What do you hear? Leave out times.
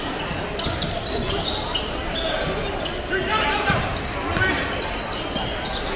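Indoor basketball game sound: a basketball bouncing on a hardwood court, with the voices of players and spectators carrying through the echoing gym.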